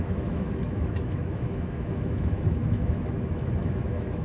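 Steady road noise of a moving car, heard from inside the cabin, with a few faint ticks.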